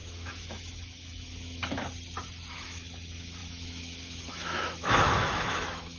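A person's long, breathy exhalation about four and a half seconds in, over a steady low electrical hum and a couple of faint clicks.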